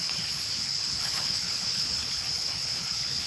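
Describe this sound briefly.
A faint, steady high-pitched drone of insects chirring without a break.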